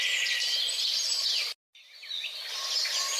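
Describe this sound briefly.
Birds chirping and tweeting.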